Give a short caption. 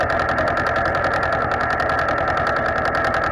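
Zetor 25 tractor's two-cylinder diesel engine running steadily as the tractor drives along, heard loud and close behind its upright exhaust stack.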